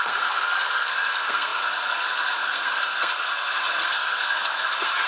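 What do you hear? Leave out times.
Athearn model train tank cars rolling along the track: the metal wheels and trucks make a steady rattling whir with faint scattered clicks.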